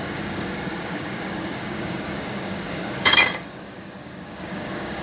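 Steady rushing noise of a pot of salted water boiling on the stove, with zucchini strips blanching in it. A little under three and a half seconds in comes one sharp metallic clink, like a spoon knocking the steel pot, and after it the noise drops lower.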